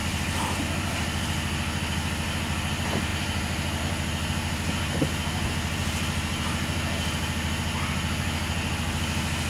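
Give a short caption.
A steady low drone like a running motor.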